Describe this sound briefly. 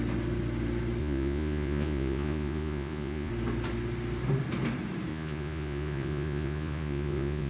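The engine of a long-reach excavator on a river pontoon barge running steadily while the arm swings and the bucket dumps mud.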